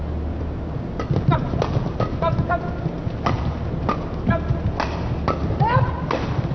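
Badminton rally heard faintly: rackets striking the shuttlecock about every half second, a dozen or so sharp hits, with short squeaks of shoes on the court floor. The hits start about a second in and stop about six and a half seconds in.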